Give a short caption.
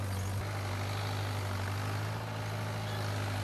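Mahindra Yuvo 475 DI tractor diesel engines running steadily while pulling cultivators through dry stubble.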